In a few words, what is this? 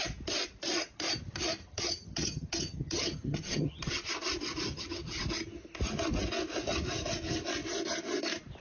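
scraping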